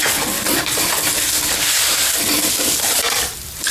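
Bubble wrap crinkling and rustling as a bubble-wrapped glass bottle is pulled out of a cardboard box, dying away shortly before the end.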